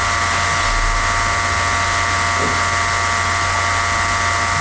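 Steady low electrical hum with a few thin high whining tones and faint hiss, and a soft low thump about a second in.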